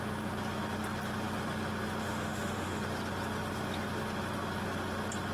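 Steady low mechanical hum with a faint tick near the end.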